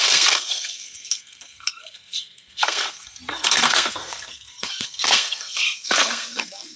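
Leaves and branches of a guava tree rustling as its trunk is pulled and shaken, in several separate bursts with short pauses between.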